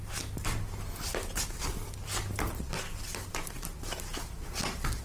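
A deck of tarot cards shuffled by hand: a run of soft, irregular clicks as the cards slap and slide against each other, with one sharper click near the end.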